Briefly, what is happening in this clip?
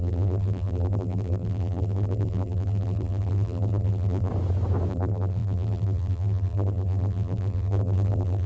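Motor yacht's engine running steadily under way, a constant low drone, with wind buffeting the microphone.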